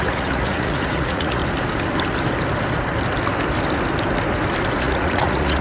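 River water lapping and splashing at the bank in the wake of a passing cargo barge, with small irregular splashes over a steady low rumble.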